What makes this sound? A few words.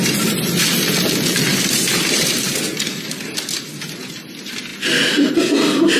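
falling debris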